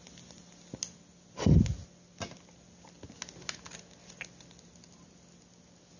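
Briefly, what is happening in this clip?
Hands handling a rebuildable vape atomizer and a piece of cotton wick: scattered small clicks and soft rustling.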